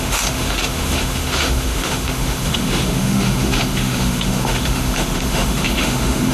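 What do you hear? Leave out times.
Close-up chewing of crispy fried fish, with many small crunches and wet mouth clicks, over a steady low hum.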